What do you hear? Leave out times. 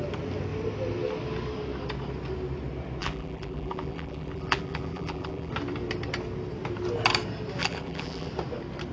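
Plastic parts of a Compaq Presario CQ61 laptop clicking and tapping as the speaker bar is unclipped and lifted out of the base: scattered sharp clicks.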